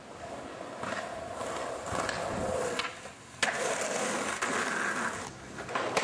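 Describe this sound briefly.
Skateboard wheels rolling over concrete and asphalt, with sharp clacks from the board several times as tricks pop and land.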